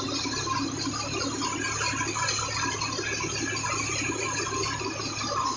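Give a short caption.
Tractor-driven mobile rice mill running: a steady low hum with rattling as grain passes through the huller.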